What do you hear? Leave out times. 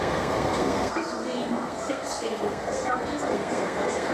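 Southeastern electric multiple-unit passenger trains moving along the platform at close range: a steady loud rumble of wheels on rails.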